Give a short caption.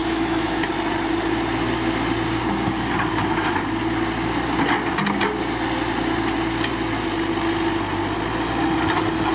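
Caterpillar 312BL excavator's diesel engine running steadily, with occasional short knocks and clunks from the machine working.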